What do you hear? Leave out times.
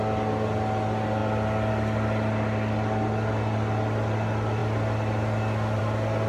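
A steady low machine hum holding a constant pitch.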